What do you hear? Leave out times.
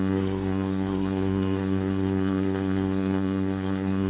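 Steady electrical hum with a stack of even overtones.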